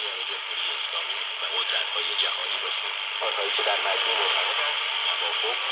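Radio Farda's Persian shortwave broadcast on 9815 kHz coming through a cheap 12-band world-band receiver's small loudspeaker. A man's voice talks, thin and partly buried under a strong, steady static hiss typical of shortwave reception.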